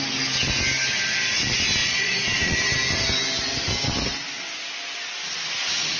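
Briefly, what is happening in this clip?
Handheld angle grinder cutting into a perforated steel cable tray, running in long stretches broken by four short pauses. The motor's whine shifts in pitch as the disc bites into the metal.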